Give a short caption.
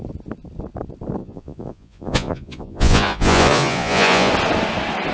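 Javelin anti-tank missile fired from the shoulder.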